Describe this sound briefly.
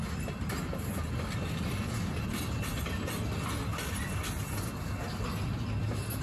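Double-stack well cars of a CSX intermodal freight train rolling by: a steady low rumble of steel wheels on rail, with scattered sharp clicks and clanks from the wheels and car couplings.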